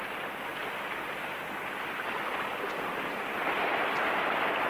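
A steady rushing noise with no distinct events, swelling a little about four seconds in.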